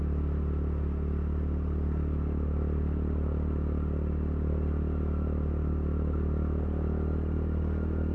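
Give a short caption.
Motorcycle engine running steadily as the bike is ridden slowly through floodwater.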